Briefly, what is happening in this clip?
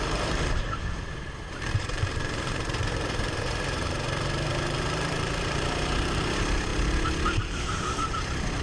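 Racing kart engine running hard, heard close-up from on board the kart, its pitch rising and falling with the revs and dipping briefly several times.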